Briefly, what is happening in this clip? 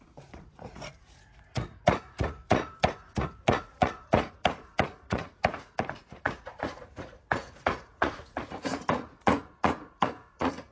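Meat cleaver chopping raw pork on a wooden chopping block.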